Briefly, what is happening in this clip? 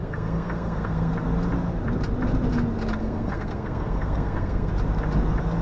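Semi-truck's engine and road noise heard from inside the cab as the truck drives through city streets: a steady low rumble.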